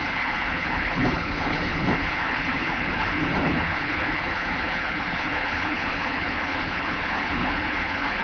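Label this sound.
train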